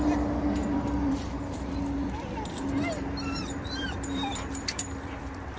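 Dog whining and whimpering in short, high-pitched, rising and falling cries, strongest in the second half: an excited greeting for a familiar person not seen in a long time.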